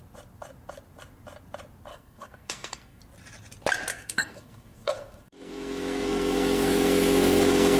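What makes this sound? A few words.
power tool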